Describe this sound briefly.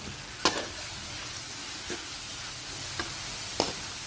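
Frog pieces sizzling in oil in a wok as they are stir-fried.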